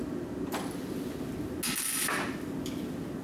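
Small metal parts of a busbar end-feed terminal clicking and scraping as copper conductor pieces are handled and fitted by hand, with a louder scrape a little past one and a half seconds in that ends in a sharp click. A steady low hum runs underneath.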